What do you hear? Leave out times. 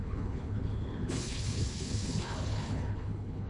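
Mercedes-Benz O500U city bus heard from inside the passenger cabin while driving: its turbocharged six-cylinder OM906LA diesel and Voith Diwa automatic transmission give a steady low rumble.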